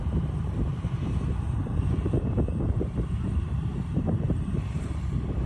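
Tracked rice combine harvester running steadily while it cuts and threshes ripe rice: a loud, dense engine and machinery rumble.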